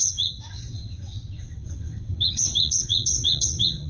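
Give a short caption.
Cinereous tit (gelatik batu) singing: two bursts of its ringing repeated note, about five quick rising notes each.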